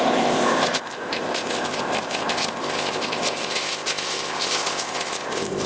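Okuma ES-L10 CNC turning center running, with coolant spraying and splashing inside the enclosure that cuts off suddenly about a second in. The machine keeps running with a fast, irregular clicking rattle, and a brief pitched hum comes near the end.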